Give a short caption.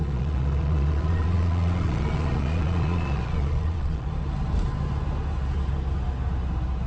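Air-cooled flat-four engine of a classic VW Beetle running under way, heard from inside the cabin along with road noise.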